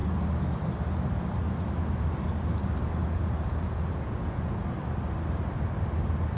drips from melting ice on the Elbow river in Calgary
21 April, ~21:00